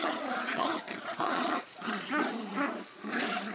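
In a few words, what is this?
dog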